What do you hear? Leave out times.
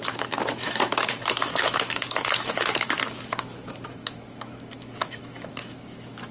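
Crinkling and rustling of a plastic ration-heater bag and foil food pouches being handled, as the pouches are slid in and the bag's top is folded shut.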